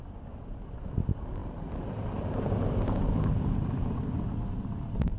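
A car driving slowly past over cobblestones, its engine and tyre rumble swelling to a peak about halfway through and then easing off.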